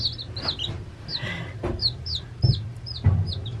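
Baby chicks peeping: a steady run of short, high cheeps that drop in pitch, about three a second. A couple of soft knocks come in the second half.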